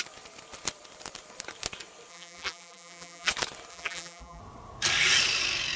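Light plastic clicks and taps of small parts being handled, then about five seconds in the electric motors of a Syma S109G coaxial toy RC helicopter spin up suddenly and whine, falling slowly in pitch and level as the throttle is eased off. The helicopter is running on a borrowed micro-drone battery that replaces its own puffed one.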